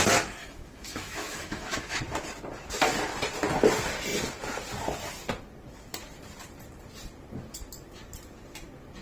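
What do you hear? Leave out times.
Cardboard mailer being torn open.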